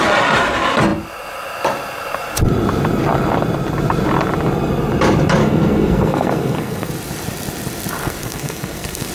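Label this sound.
frying pan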